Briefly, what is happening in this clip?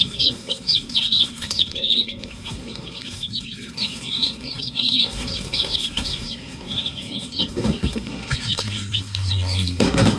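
A brood of baby meat chicks peeping: a steady stream of short, high cheeps that each slide downward in pitch.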